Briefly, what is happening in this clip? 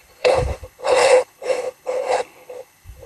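Several sharp clicks.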